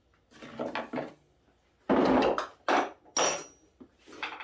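Hand tools and small metal parts being handled and set down on a wooden workbench: a series of clatters and knocks, the loudest about two seconds in, one leaving a short metallic ring.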